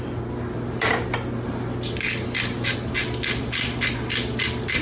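Salt and pepper shaken from a shaker into a plastic mixing bowl: a single sharp click about a second in, then a quick, even rattle of about four shakes a second.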